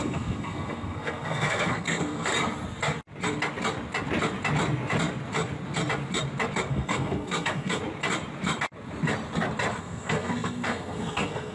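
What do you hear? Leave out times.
Hydraulic rock breakers on two crawler excavators (a Doosan DX300LCA and a Hyundai HX340SL) hammering hard rock in rapid, continuous strikes over the diesel engines running.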